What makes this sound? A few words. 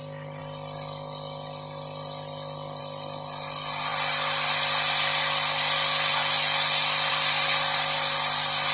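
hot air gun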